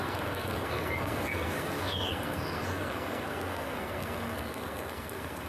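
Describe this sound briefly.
Small birds chirping in short phrases against steady outdoor background noise, with faint crisp clicks from rabbits nibbling fresh dandelion flowers.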